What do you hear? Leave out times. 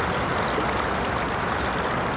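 Steady rush of flowing river water over a gravel bank, an even hiss with no breaks.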